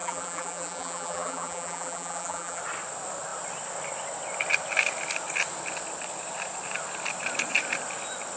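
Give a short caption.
Steady high-pitched insect chorus, with scattered bird calls over it.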